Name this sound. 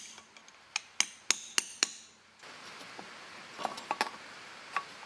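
hammer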